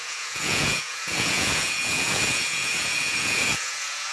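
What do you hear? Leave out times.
Angle grinder with a diamond blade cutting into marble in repeated passes.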